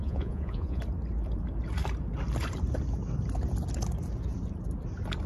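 A dog wading in shallow river water, sloshing and making small splashes, with scattered short clicks over a steady low rumble.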